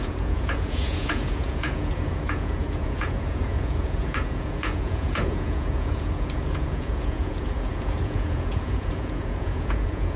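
Knife chopping on a cutting board: sharp taps roughly every half second, over a steady low rumble, with a brief hiss about half a second in.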